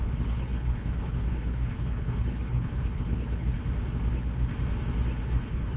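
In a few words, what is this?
drone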